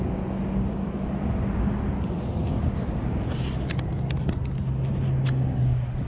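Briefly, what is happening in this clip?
An engine running steadily.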